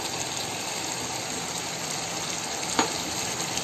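Thick masala gravy with whole small brinjals bubbling steadily in a pan over a low flame. The cooked masala has its oil separating at the surface. One short knock about three seconds in.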